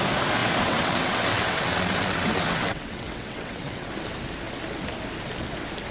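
Chevrolet pickup truck pushing through street floodwater, a steady rush of spray from its wheels with a faint engine hum beneath. About two and a half seconds in this changes abruptly to a quieter, steady hiss of rain falling on the flooded street.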